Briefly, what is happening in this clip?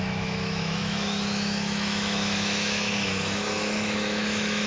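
Light limited super stock diesel pulling tractor under full throttle, dragging the weight sled.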